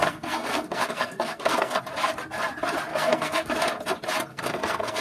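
Wooden stick stirring water in a large metal pot, scraping and knocking repeatedly against the pot's bottom and sides as baking soda and sodium acetate are dissolved for a mordant bath.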